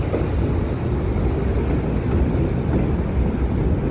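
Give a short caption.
R62A subway train pulling away along the elevated track, a steady low rumble of wheels on rails with a few sharp clacks.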